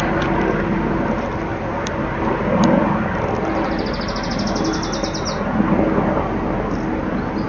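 Outdoor background noise with a steady low hum. About three and a half seconds in, a high, rapid trill of evenly spaced pulses rises slightly over about two seconds.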